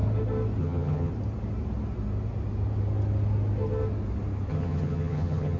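Turbocharged diesel engine of a stage 2 remapped Isuzu D-Max V-Cross pickup running under way, a loud steady low drone with road noise.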